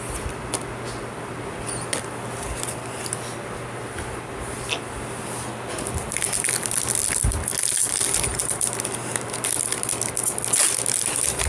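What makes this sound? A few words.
card pack wrapper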